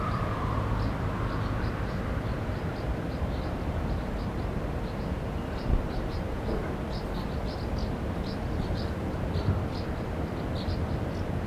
Lago die Poschiavo, kalt, klar und fischreich
Poschiavo, Switzerland, 19 July 2011, 11:09